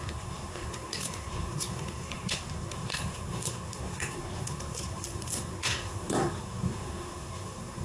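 Small screwdriver turning the side screws of a metal laptop hard-drive tray holding an SSD: a run of small, irregular clicks and scrapes of metal on metal, with two louder knocks a little over five and a half seconds in.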